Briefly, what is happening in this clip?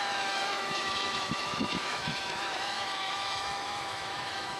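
Radio-controlled Wild Hawk model airplane flying overhead.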